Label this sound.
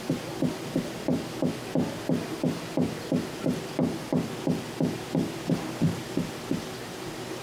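knife chopping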